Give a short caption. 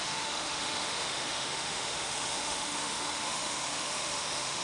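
Wood-Mizer LT35 hydraulic sawmill running, its engine-driven band blade sawing lengthwise through a fire-burned log.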